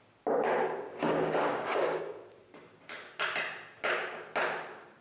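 A plastic side fin knocking and tapping as it is pushed down into its fin box on a paddle board, a run of sharp knocks about every half second to a second, each ringing briefly.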